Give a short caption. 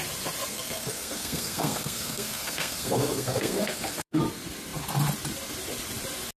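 Tortilla pieces frying and sizzling in oil, stirred with a wooden spoon that scrapes them around the pan.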